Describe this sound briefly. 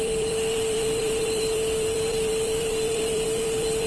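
A faint, steady hum at one mid pitch.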